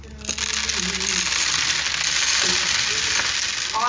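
Food frying in hot oil in a pan: a steady, loud sizzling hiss with fine crackle that starts about half a second in.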